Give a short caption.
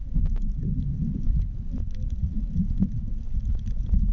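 Underwater sound picked up through an action camera's waterproof housing: a steady, muffled low rumble with scattered sharp clicks throughout.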